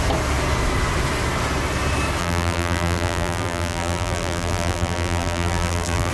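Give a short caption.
Heavy earthmoving machinery running with a steady low engine rumble, broken by a few sharp knocks.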